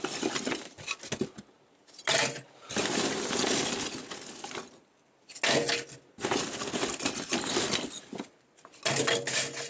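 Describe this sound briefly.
Leftover charcoal pieces clinking and rattling against metal as old coals are scooped out of a Kamado Akorn grill's firebox.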